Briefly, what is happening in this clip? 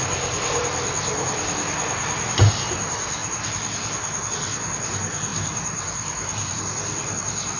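Crickets chirping in a steady high trill.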